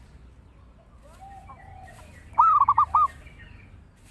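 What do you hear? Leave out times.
Zebra dove (perkutut) singing.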